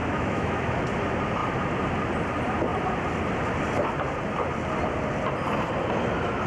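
Steady city street din: traffic and pedestrian crowd noise blended together, with a faint falling whine near the end.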